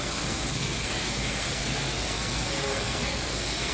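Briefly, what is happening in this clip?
Heavy typhoon rain driven by strong wind: a steady rush of rain noise with a low rumble of wind.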